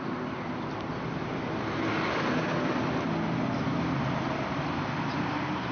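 A motor vehicle going by, its engine and road noise swelling about one and a half seconds in and staying up, with a faint sparrow chirp or two.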